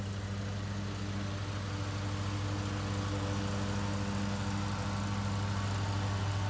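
Ferris stand-on zero-turn lawn mower running steadily while mowing, its engine drone growing louder toward the end as it drives close by.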